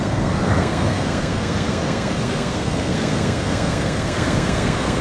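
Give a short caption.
Large Atlantic waves breaking on the shore, a steady heavy rush and rumble of surf.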